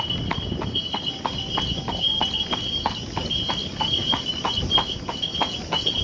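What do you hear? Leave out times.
A carriage horse's hooves clip-clopping on asphalt at a steady walking pace as it pulls a horse-drawn carriage, over a steady high-pitched tone.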